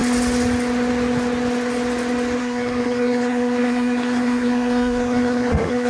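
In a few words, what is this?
chairlift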